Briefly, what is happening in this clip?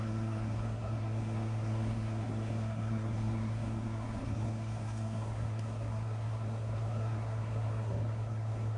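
Tractor engine running steadily under load, driving a peanut thresher's drum as peanut plants are fed into it: a constant low hum with fainter steady higher whines over it.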